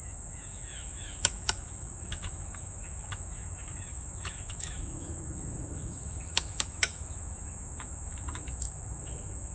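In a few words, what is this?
torque wrench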